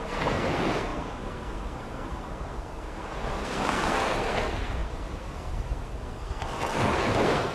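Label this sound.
ocean waves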